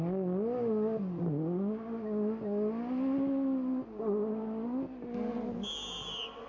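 Peugeot 205 T16 Evo2 Group B rally car's turbocharged four-cylinder engine revving hard as the car passes and pulls away, its pitch climbing and dropping repeatedly through the gearchanges. The engine note falls away about five and a half seconds in, followed by a brief high whistle.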